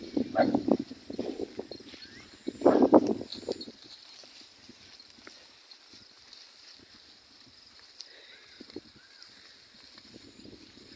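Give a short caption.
Cattle grazing close by: short bursts of grass being torn and chewed.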